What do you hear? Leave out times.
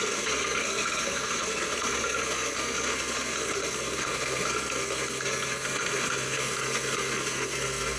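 Countertop electric blender with a glass jar running at speed, crushing ice cubes into a mint drink.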